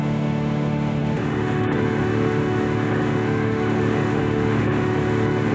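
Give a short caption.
An old International Harvester diesel tractor engine running steadily.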